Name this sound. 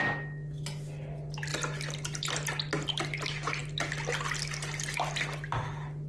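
whisk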